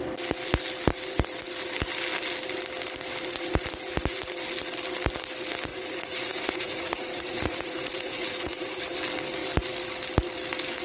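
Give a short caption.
Shielded metal arc (stick) welding arc running a vertical-up fill pass on steel plate at about 110 amps, reverse polarity: a steady crackling hiss with frequent sharp pops, over a steady hum.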